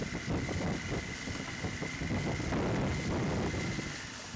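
Wind buffeting the microphone and water rushing past the hull of a sailing outrigger canoe under way, a rough, uneven rumble. A thin steady high tone runs beneath it until about three and a half seconds in.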